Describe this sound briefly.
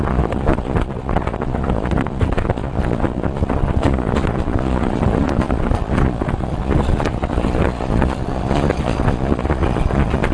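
Wind buffeting the microphone held out of a moving railway carriage window, over the steady running rumble of a train hauled by Class 46 diesel D182 (46045).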